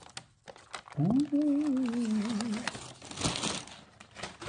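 Newspaper wrapping crinkling and rustling as it is pulled apart by hand, with a louder crumple about three and a half seconds in. Between about one and three seconds a man's voice holds a long, wavering hum.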